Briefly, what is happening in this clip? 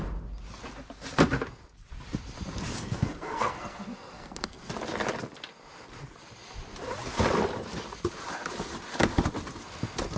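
Cardboard boxes and plastic bags being handled and rummaged through: irregular rustling and scraping with scattered knocks.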